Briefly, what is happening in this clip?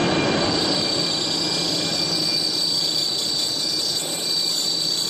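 End mill in a Bridgeport milling machine cutting into a steel trepanning-tool body, a continuous machining noise with steady high ringing tones.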